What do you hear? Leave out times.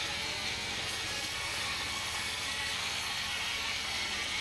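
Homemade band sawmill running steadily, its engine drone and the blade's noise continuous while planks are fed through for resawing.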